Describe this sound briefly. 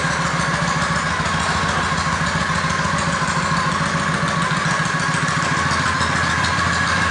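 2003 Honda Shadow 750 V-twin idling steadily through aftermarket Vance & Hines exhaust pipes, an even low pulsing beat.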